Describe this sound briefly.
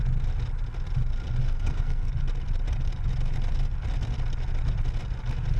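Honda Gold Wing GL1800 flat-six touring motorcycle cruising at steady highway speed: a constant deep rumble of wind buffeting the handlebar-mounted microphone, mixed with engine and road noise, with no changes in speed.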